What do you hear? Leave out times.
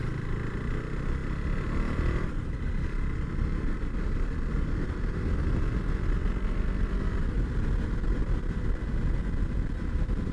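A motorcycle being ridden on the road, with a steady rush of engine and road noise.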